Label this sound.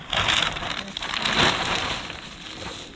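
crunching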